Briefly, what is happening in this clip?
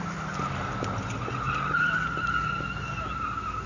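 Sports car driven hard around the test track at a distance, its engine note slowly falling while the tyres squeal steadily through a bend.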